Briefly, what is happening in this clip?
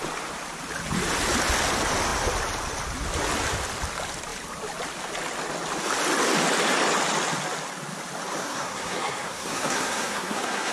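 Small sea waves washing in over a shallow, stony shore.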